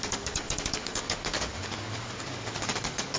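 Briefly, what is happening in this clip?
Black house bat (Hypsugo alaschanicus) calls.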